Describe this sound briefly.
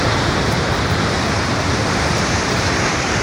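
Steady rush of a muddy flash flood pouring down a mountain stream bed: a dense, even noise that is heaviest in the low end and does not let up.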